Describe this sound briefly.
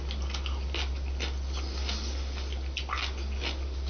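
Close-miked biting and chewing of devilled chicken sausage: many short mouth clicks and crackles, scattered unevenly, over a steady low hum.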